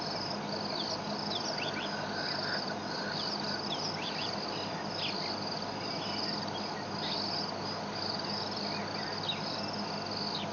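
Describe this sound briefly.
Steady chorus of insects, a high, shrill, pulsing trill that never stops, with many short falling chirps scattered through it.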